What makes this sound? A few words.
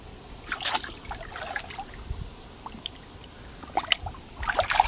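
water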